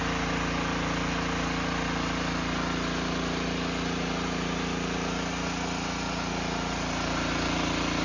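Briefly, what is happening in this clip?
Champion 100520 inverter generator's 420cc single-cylinder engine running steadily on propane under a heavy electrical load of about 4.4 kW, its propane/air mixture tuned to hold engine speed at the sweet spot.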